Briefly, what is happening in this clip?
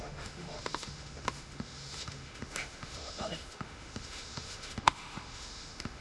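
Pickleball rally: sharp pops of paddles striking the hard plastic ball, a dozen or so hits spread through, some with a short ringing ping.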